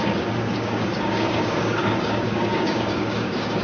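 Steady low background hum with a faint thin high tone, unchanging throughout, with a few faint small ticks.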